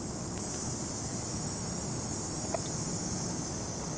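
Steady high-pitched chorus of insects over a low background rumble, with a single faint tick a little before the end.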